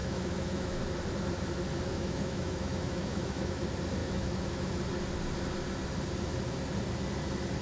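Heller CP 6000 five-axis machining center finish-milling a pump housing with a ball end mill. The spindle and cutting make a steady, even noise with a few held tones.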